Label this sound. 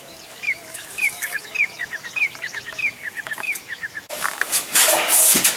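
bird, scuffling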